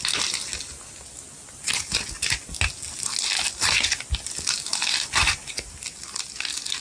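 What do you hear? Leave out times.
Soft, foamy blue soap being squeezed, stretched and torn apart by hand, giving irregular soft crackling and tearing with quiet pauses.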